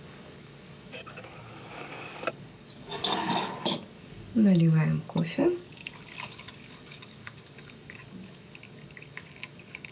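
Glass coffee carafe handled with a sharp clink about three and a half seconds in, then coffee poured from the carafe into a ceramic mug holding a metal spoon, a quiet trickle through the second half.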